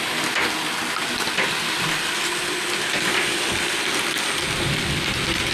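Graham Farish N gauge Class 66 model locomotive and its freight wagons running on the layout's track: a steady crackling rattle of small wheels on the rails, with scattered sharp clicks, the two loudest about a second apart near the start.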